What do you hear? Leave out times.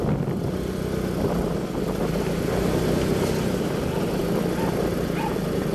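A small engine running steadily.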